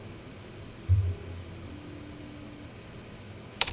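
Steady low room hum, with a dull low thump about a second in and a short, sharp click just before the end.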